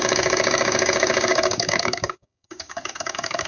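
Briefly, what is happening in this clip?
Jensen Model 55 toy steam engine running fast: a steady rapid chuffing and clatter from its cylinder and crank.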